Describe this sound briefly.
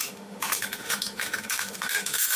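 Scissors cutting through a thin aluminium drink can: a fast, uneven run of metallic snips and crinkling clicks, with a faint steady hum beneath.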